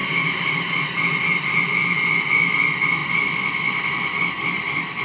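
Supercharged LS1 V8 in a 2002 Pontiac Trans Am WS6 idling steadily, with a constant high-pitched whine over the engine rumble.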